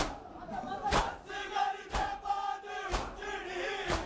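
A crowd of men chanting a noha in unison while beating their chests together in matam, the hand strikes landing in time about once a second.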